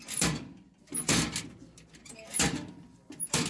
Sound effects > Objects / House appliances
DOORCab-Samsung Galaxy Smartphone, CU Metal Mailbox, Open, Close 02 Nicholas Judy TDC
A metal mailbox opening and closing. Recorded at Lowe's.
foley, metal, mailbox, Phone-recording, open, close